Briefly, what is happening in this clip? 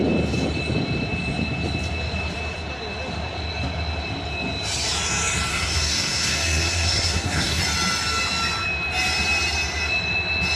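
A string of coupled Indian Railways diesel locomotives running light and rolling slowly past: a low engine rumble under a steady high-pitched wheel squeal on the rails.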